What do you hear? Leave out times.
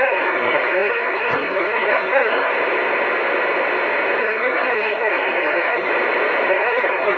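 CB radio speaker hissing with steady static, tuned to 27.285 MHz AM (channel 28) with no station talking.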